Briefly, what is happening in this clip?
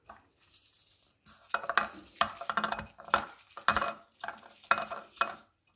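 A cookie-dough ball pressed and rolled in crushed coconut in a glass bowl.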